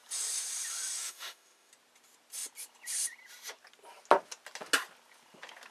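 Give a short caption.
Mouth-testing a carburetor's float needle valve and seat.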